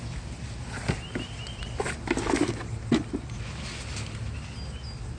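Hand digging through dry leaf mulch and soil, with rustling and crackling and a few sharp snaps between about two and three seconds in, the loudest just after the middle. Faint bird chirps in the background.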